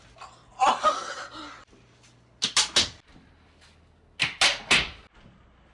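Sharp smacks and clacks, single and then in clusters of two or three, of hard-shelled Sixlets candy hit by a spinning ceiling fan's blades and flung against the walls and door, over the fan's steady low hum.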